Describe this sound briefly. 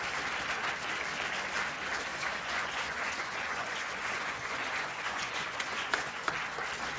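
A large audience applauding steadily.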